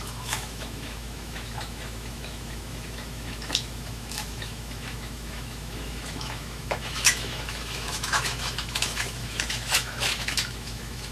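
Close-up mouth sounds of a person chewing fries, with scattered small clicks. In the second half a dense run of crackling clicks comes as the foil-wrapped burger is handled and bitten.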